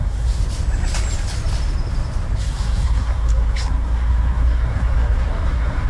poems garden, Via Pasquale Besenghi, Trieste, Italy - reading poem